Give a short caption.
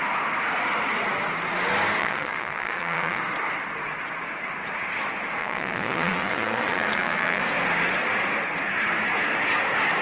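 Steady engine noise of a minibus and jet airliners at an airport.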